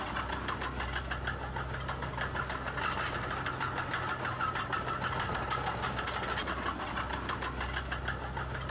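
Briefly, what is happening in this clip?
Diesel engine of a Komatsu D20P mini bulldozer running steadily.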